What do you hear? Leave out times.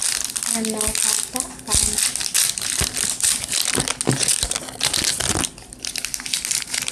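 Rapid, continuous crinkling and crumpling of a sand-art kit's paper backing as pieces are peeled off by hand.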